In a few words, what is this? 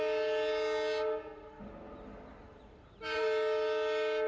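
train horn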